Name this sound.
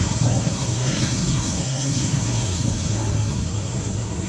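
engine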